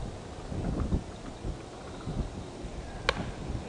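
Wind rumble on the microphone over field ambience, with a single sharp crack about three seconds in: a softball bat hitting the ball for a base hit.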